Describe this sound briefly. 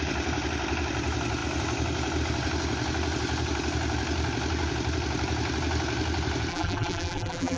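Small horizontal single-cylinder diesel engine running steadily under load while driving a rice threshing machine, with the thresher drum rattling.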